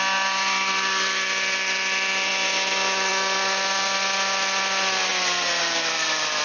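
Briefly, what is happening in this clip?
Zenoah 23cc two-stroke petrol engine of an RC helicopter running steadily at one speed.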